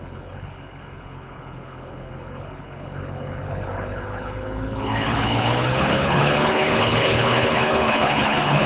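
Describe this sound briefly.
Two-stroke engine of a 1967 Ski-Doo Olympic snowmobile running at low throttle under way.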